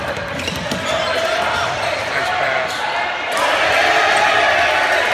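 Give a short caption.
Basketball game in a large, echoing gymnasium: the ball bouncing on the court amid a steady din of indistinct voices from players and spectators.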